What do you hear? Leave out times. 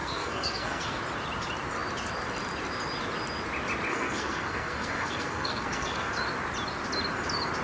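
Small songbirds singing, with runs of quick high chirps and whistled notes over a steady background hiss.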